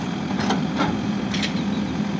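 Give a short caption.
Mahindra Earthmaster SX backhoe loader's diesel engine running steadily while the backhoe digs, with repeated bursts of stones and soil scraping and clattering against the bucket.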